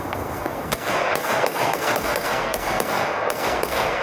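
FN SCAR 17 battle rifle (7.62×51 mm) firing a quick string of about ten semi-automatic shots, starting about a second in, roughly three shots a second at an uneven pace.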